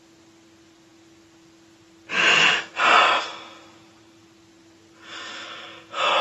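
A man's crying breaths: two sharp, gasping breaths in quick succession about two and a half seconds in, then a softer breath and another gasping one near the end.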